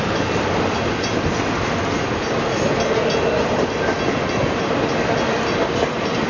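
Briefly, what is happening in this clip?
Cars of a CN intermodal freight train rolling past: a loud, steady rumble of steel wheels on the rails, broken by repeated sharp clacks from the wheels.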